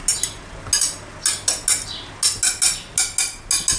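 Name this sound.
whisk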